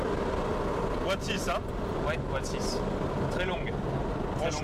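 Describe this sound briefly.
Inside the cabin, a stage 2 BMW 135i's turbocharged inline-six with a modified exhaust pulls under acceleration, its pitch climbing in several separate pulls.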